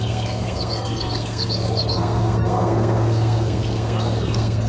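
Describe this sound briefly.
Songbirds singing, with repeated short phrases of quick descending chirps, over faint outdoor quiet.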